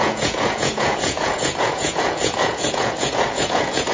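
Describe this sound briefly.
Hand-pulled cord food chopper being worked over and over, its blades whirring through a wet chili-garlic sauce in a plastic bowl.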